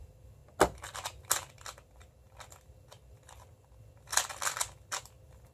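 MoFang Jiaoshi MF2S plastic 2x2 speedcube being turned fast by hand, its layers clicking and clattering in quick runs of sharp clicks. There is a run about half a second in and a denser one about four to four and a half seconds in.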